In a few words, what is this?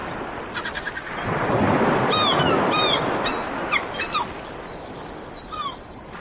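birds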